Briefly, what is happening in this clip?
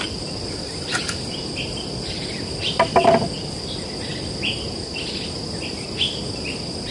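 Forest insects droning on one steady high note, with scattered short chirps.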